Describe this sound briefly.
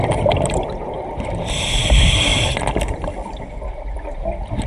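Scuba diver breathing through a regulator underwater.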